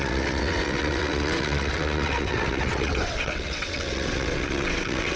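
Go-kart driven at speed, heard from the driver's seat: its motor drones steadily under a rushing noise.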